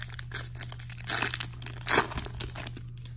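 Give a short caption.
Hockey card pack wrapper being torn open and crumpled by hand.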